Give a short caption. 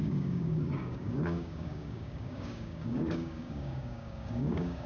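Car engine revving.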